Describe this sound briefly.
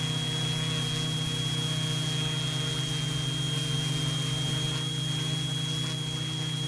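Hexacopter's six Sunnysky V3508 580Kv brushless motors and propellers running at hover, heard up close from a camera on the frame.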